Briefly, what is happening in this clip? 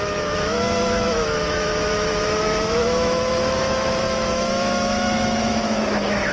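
The four Cobra 2204 2300kv brushless motors of a 5-inch FPV racing quadcopter, spinning triple-blade props, whine steadily as picked up by the camera on the frame. Their pitch wavers a little with throttle.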